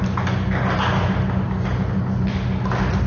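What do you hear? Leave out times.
Table tennis ball in play.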